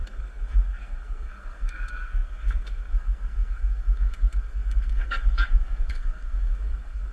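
Wind rumbling on the microphone of a camera riding on a bicycle, with scattered light clicks and a short honk-like tone about two seconds in.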